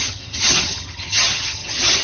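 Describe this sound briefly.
Short straw hand broom sweeping a bare dusty floor.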